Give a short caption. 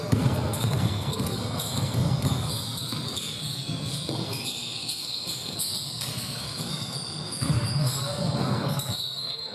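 Basketball game in a large gym: the ball bouncing on the wooden court, with players' voices calling out, echoing in the hall.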